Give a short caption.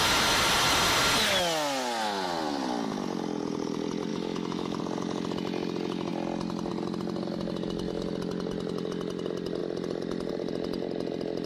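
Ported Solo 670 two-stroke chainsaw with a twin-port muffler running unloaded: idling.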